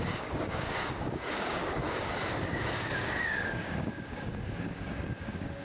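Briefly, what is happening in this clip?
Passenger train's multi-chime air horn sounding six blasts of mixed length.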